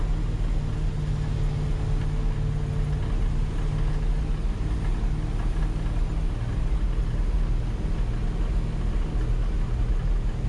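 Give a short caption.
Engine of a loaded Ford F800 grain truck running steadily as it drives, heard from inside the cab.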